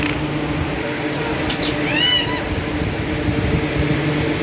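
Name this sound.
parakeet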